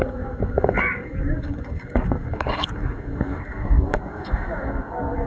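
A few short, harsh animal calls, with scattered clicks and knocks and one sharp click a little before four seconds in.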